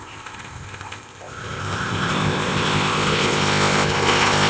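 Sonalika three-cylinder diesel tractors working together under heavy load, their engines rising and running hard from about one and a half seconds in. They are straining against a manure-laden trailer that stays stuck.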